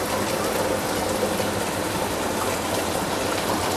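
Hot water poured in a steady stream into a pot of oil-fried rice, splashing as it lands: the cooking water, about double the rice by measure, going in for the pulao.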